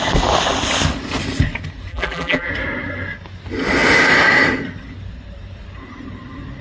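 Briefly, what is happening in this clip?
Two breathy rushes of air close to the microphone, like sharp exhales or sniffs.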